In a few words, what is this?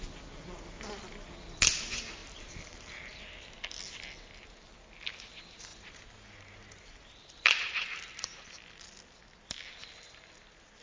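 wasp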